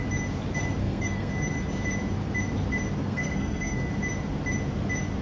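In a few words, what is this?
patient monitor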